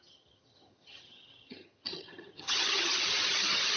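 A few light knocks, then about two-thirds of the way in a DeWalt cordless drill starts driving a screw through a metal drawer slide into the wardrobe panel, running steadily with a high motor whine.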